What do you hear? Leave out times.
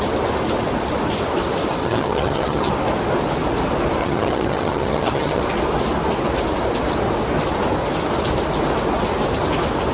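Steady rain falling, with many individual drops ticking on a surface over an even hiss.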